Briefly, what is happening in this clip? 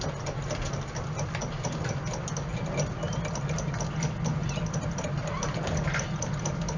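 Steady low hum with rapid, light ticking and clicking over it throughout.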